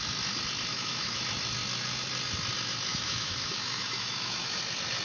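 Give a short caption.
Steady, even background hiss with no distinct sound event.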